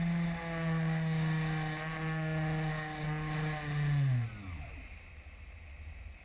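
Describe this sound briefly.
Onboard sound of a model airplane's motor and propeller running at a steady pitch.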